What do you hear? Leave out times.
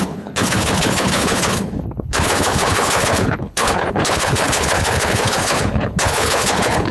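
Semi-automatic Polish Degtyaryov DPM light machine gun, 7.62×54mmR, bump-fired off its bipod.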